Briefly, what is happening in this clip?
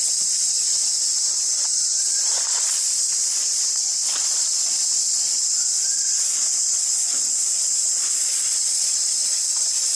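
Steady, high-pitched drone of a forest insect chorus, unbroken throughout, with a few faint clicks and rustles beneath it.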